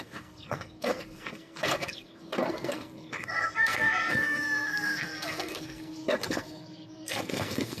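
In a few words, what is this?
rooster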